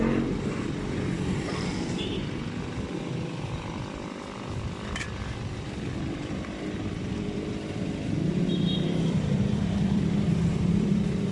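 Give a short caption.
A motor vehicle's engine runs close by, its pitch drifting up and down.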